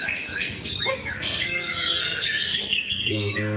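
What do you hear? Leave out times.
Many caged white-rumped shamas singing and calling over each other, a dense mix of quick varied chirps, whistles and squawks.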